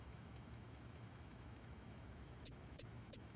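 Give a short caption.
Hairy cricket (털귀뚜라미) chirping, recorded at 27 °C.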